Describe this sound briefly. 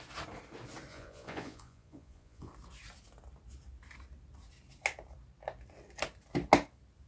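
Crafting handling noises as card stock, ribbon and small tools are moved and set down on a work mat. There are a few sharp knocks and taps.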